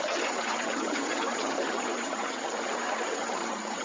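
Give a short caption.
River water running in the current, a steady rushing hiss.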